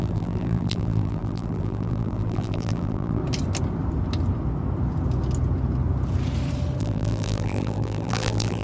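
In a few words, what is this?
car interior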